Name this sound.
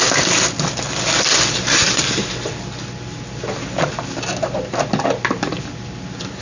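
card box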